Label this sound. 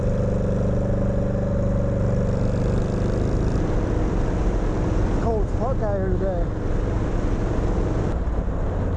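motorcycle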